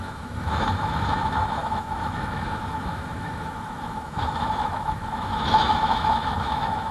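Wind and road noise from riding an e-bike, with a steady high whine throughout. The noise swells about half a second in and again in the second half.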